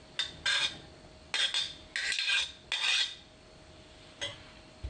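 Metal spoon clinking and scraping against a stainless steel pot and a ceramic bowl as boiled corn kernels are spooned out: a run of clinks and scrapes over the first three seconds, then a single faint clink near the end.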